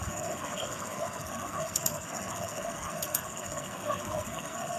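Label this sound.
computer clicks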